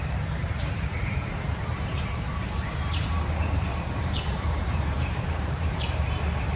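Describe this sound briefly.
Outdoor ambience: a steady high-pitched insect drone.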